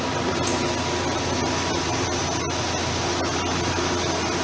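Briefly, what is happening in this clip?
Steady hiss and hum of running machinery.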